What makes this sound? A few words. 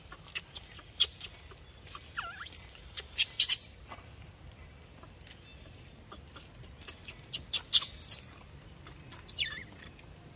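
monkey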